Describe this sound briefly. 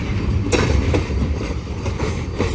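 Loaded freight cars (tank cars and covered hoppers) of a Huron and Eastern Railway train rolling past at low speed.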